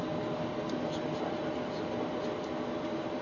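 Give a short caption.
Steady cockpit noise of a Boeing 737 while taxiing: an even hiss of air and fans with a steady hum underneath, and a few faint ticks.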